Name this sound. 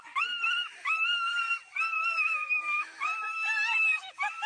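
dog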